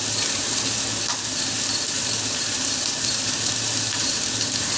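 Hot oil sizzling steadily in a steel kadai under freshly added shredded banana flower and a tempering of onion, garlic, red chillies and curry leaves. There is one sharp click about a second in.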